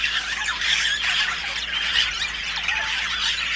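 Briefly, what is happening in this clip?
Dense chorus of many birds chirping and squawking without pause, the calls overlapping into a steady chatter.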